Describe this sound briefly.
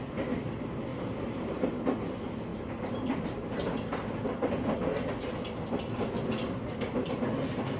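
Running noise inside a JR 185 series electric train, heard from the vestibule of motor car MoHa 184-208: a steady rumble and hum of the motors and wheels, with the clack of rail joints.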